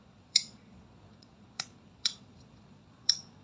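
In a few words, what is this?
small parts handling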